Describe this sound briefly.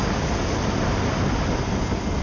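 Wind buffeting hard on an unshielded action-camera microphone on a moving motorcycle, over the KTM Duke 125's single-cylinder four-stroke engine running at a steady cruise.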